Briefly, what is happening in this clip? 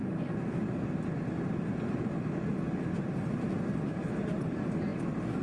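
Steady engine and airflow noise heard inside the passenger cabin of a Boeing 747-400 in flight, a loud, even, low drone.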